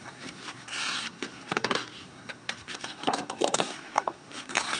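Sheets of printed paper being handled and shuffled by hand: soft rustles and crinkles in several short bouts.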